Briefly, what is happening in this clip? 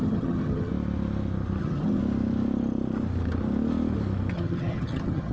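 Yamaha Warrior 350 quad's single-cylinder four-stroke engine running hard through its aftermarket exhaust, heard from on board, its pitch climbing and dropping with the throttle several times.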